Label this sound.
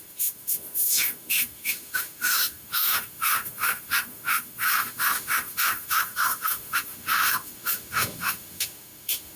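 razor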